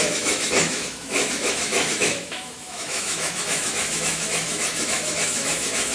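A sandalwood stick being rubbed on a grinding stone to make chandan paste: repeated back-and-forth rubbing strokes.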